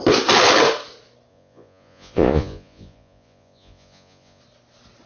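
Measuring cup scooping granulated sugar from a plastic tub: a gritty rustle for about a second, then a single sharp knock a couple of seconds later.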